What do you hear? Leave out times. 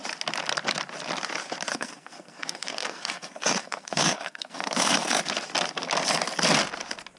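Crinkling, rustling and crackling of a brown paper mailer being torn open and handled, in irregular loud bursts.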